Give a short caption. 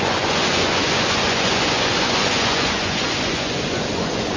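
Heavy ocean surf breaking close by, a continuous rush of churning white water and foam that swells and eases as each wave breaks.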